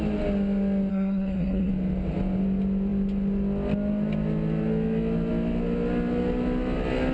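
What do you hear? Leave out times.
Car engine at track speed, heard from inside the cabin over road and wind noise; the engine note slowly rises and falls through the corners.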